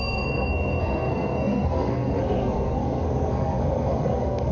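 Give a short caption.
Electric passenger train running along the track, a steady low rumble heard from inside the front of the train.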